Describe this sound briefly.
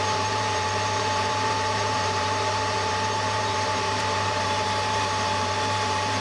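Metal lathe running with its four-jaw chuck spinning.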